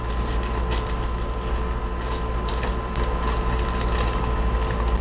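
Plastic shipping bag crinkling and rustling as it is handled and turned over, with scattered small crackles and clicks. A steady low hum and a faint steady tone run underneath.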